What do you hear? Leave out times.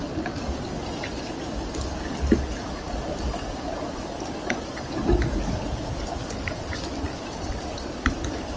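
Steady rain falling and water dripping, with scattered sharp drop hits.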